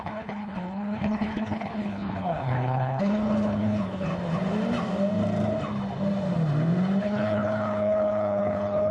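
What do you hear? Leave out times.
Modified car engines revving hard as cars pull away, climbing in steps through the gears.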